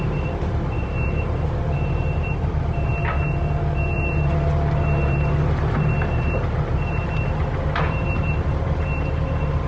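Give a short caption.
Kubota skid steer's engine running under load while its reversing alarm beeps steadily and evenly as it backs up, towing a tractor.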